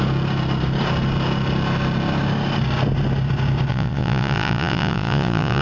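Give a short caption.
Motorcycle engine of a tricycle (motorcycle with passenger sidecar) running steadily on the move, heard from inside the sidecar, with a steady low hum and road noise.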